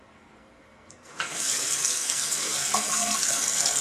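Bathroom sink tap turned on about one and a half seconds in, water running into the basin with a steady hiss.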